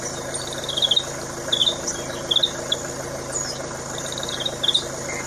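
Forest ambience: a steady high insect buzz with short, rapid chirps, some quickly falling in pitch, repeated about once a second.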